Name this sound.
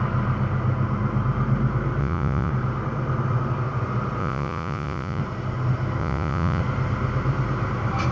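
truck engine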